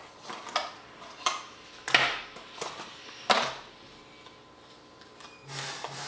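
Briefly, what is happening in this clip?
Cardboard battery box and its paper and plastic packaging being opened and handled on a hard tabletop.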